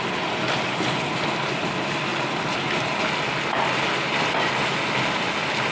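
Minced chicken, shallot and garlic sizzling steadily in hot oil in a nonstick frying pan, stirred with a wooden spatula at first. Two sharp knocks come about three and a half seconds in.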